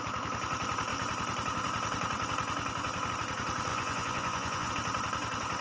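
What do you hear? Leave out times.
An engine running steadily at an even speed, a constant droning hum with a fast, even pulse.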